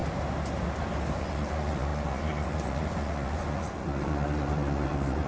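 Steady low rumble of a Boeing 737-800 heard from inside its passenger cabin, with a brief small dip about three and a half seconds in.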